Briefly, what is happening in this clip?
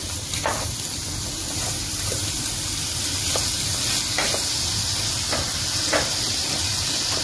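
Diced onions sizzling steadily in butter in a pan.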